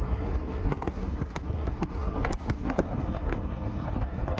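Fireworks display: many shells bursting in quick, overlapping succession, sharp bangs and crackles over a constant low rumble.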